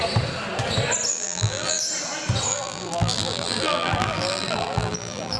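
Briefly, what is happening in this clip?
Basketball being dribbled and bounced on a hardwood gym floor, a run of short thuds, under indistinct voices of players and bench calling out, all echoing in a large sports hall.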